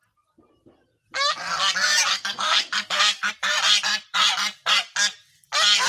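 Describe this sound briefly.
A small flock of white domestic geese honking, several at once, in quick repeated calls.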